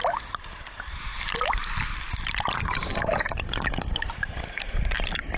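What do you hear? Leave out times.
Pool water gurgling and sloshing around a camera held at and just under the surface, with many irregular splashes and bubbly pops throughout.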